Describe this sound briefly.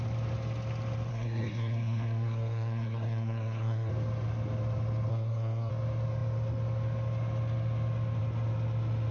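Massey Ferguson tractor's diesel engine running steadily under load while driving a straw chopper that cuts wheat stubble into chaff and blows it into a trailer. The sound is a steady low drone with a constant whine over it.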